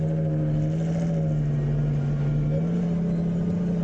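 Supercar V12 engines idling at walking pace, a steady low drone. Its pitch dips slightly, then steps up a little about three seconds in.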